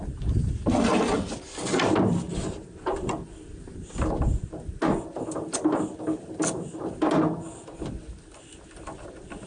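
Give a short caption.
Irregular knocks, clunks and scrapes of boards being shifted and set down on a work table, with a few louder thuds and some quieter gaps between.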